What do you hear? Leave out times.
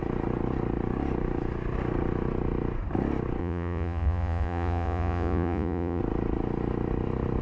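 AJP PR7 adventure bike's single-cylinder engine running steadily while being ridden along a dirt track, with tyre and gravel noise.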